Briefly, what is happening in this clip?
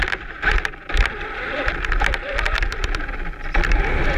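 Traxxas Slash 4x4 RC truck's electric drivetrain whirring while it pushes snow with a cardboard plow blade, surging and stopping again and again.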